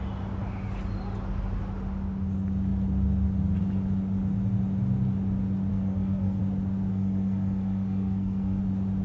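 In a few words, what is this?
machine hum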